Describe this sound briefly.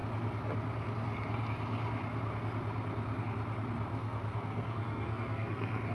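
Steady low mechanical hum with a fine fast flutter in it, unchanging throughout.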